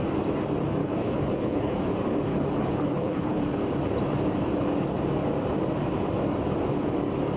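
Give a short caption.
The left Shvetsov ASh-82T 14-cylinder twin-row radial engine of an Il-14 running steadily during a ground run, heard from inside the cockpit as a steady low drone with no change in speed.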